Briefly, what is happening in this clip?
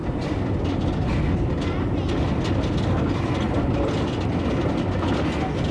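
Steam locomotive K 92 running under steam, heard from just behind its tender: a dense, steady rumble and clatter of the engine and its wheels on the rails.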